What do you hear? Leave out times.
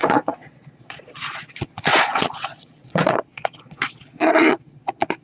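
Hands handling and opening a small cardboard trading-card box: scrapes and brief rustles as the contents are slid out, with scattered sharp taps and clicks as the box and the card stack are knocked against and set down on a wooden table.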